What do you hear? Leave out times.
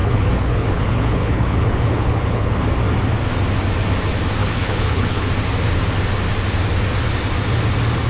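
Ship's engine-room machinery running: a loud, steady mechanical din with a strong low drone.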